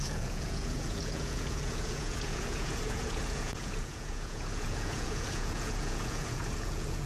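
Vehicle engine running low as it drives slowly through floodwater, with water rushing and sloshing against the body, heard from inside the cab. A single sharp click about three and a half seconds in.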